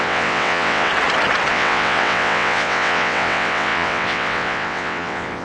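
Tennis crowd applauding a won point, steady and then dying away near the end.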